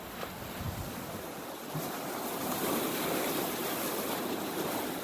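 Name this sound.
ocean waves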